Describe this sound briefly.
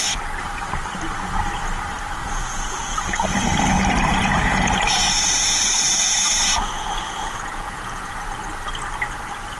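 A scuba diver breathing through an open-circuit regulator underwater.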